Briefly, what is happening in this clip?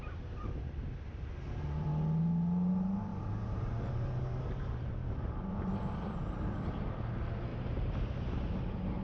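Mazda MX-5 NB's engine and K&N intake heard from the bonnet while driving.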